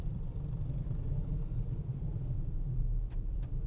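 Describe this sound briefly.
Steady low traffic rumble heard from inside a car's cabin, the car moving slowly in a dense crowd of motorcycles.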